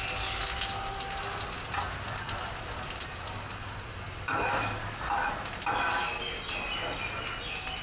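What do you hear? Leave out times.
Potato sticks sizzling as they fry in hot mustard oil, while a wire mesh strainer scoops through the pan.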